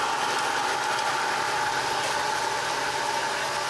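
Model diesel locomotive running along the track at a steady pace, pulling a train of freight cars: a steady mechanical running sound with a whine of several held tones. It eases slightly near the end as the locomotive pulls away.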